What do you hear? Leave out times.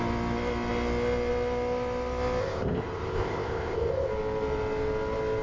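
Holden Torana touring car's V8 engine under hard acceleration, heard from inside the cockpit, its pitch climbing and dropping through gear changes.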